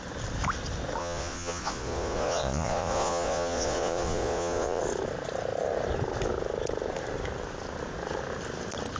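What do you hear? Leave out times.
Common frogs giving their soft, low purring croaks over and over in a breeding pond, the mating call of males at spawning time, with a few sharp clicks scattered through.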